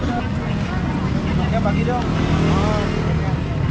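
Steady low rumble of traffic on a busy city street, with people talking in Indonesian over it.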